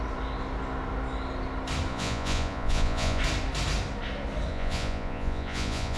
rewriting 18 textual fragments, written at Karl Liebknecht Straße 11, Berlin, part of ”Sitting by the window, on a white chair. Karl Liebknecht Straße 11, Berlin”
window, typewriter, evening yard ambiance